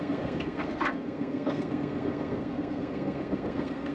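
Outboard motor idling at trolling speed, a steady low hum under wind and water noise, with a sharp tap about a second in.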